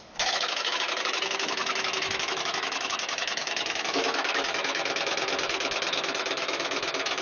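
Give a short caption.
Clockwork motor of a wind-up swimming frog bath toy buzzing as it paddles through shallow water in a bathtub.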